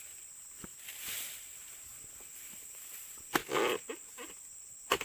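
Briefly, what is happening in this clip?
Footsteps rustling through grass.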